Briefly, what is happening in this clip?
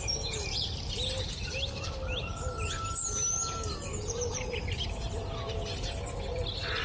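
A chorus of many birds singing and chirping at once, short sharp chirps and whistled phrases rising and falling over a steady low background hiss.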